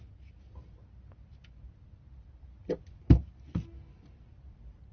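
Tools and drill parts being handled on a work surface: a few faint clicks, then three sharp knocks about half a second apart a little after the middle, the second the loudest.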